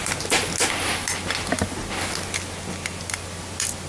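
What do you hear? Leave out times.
Flush side cutters snipping the excess component leads off the back of a freshly soldered circuit board.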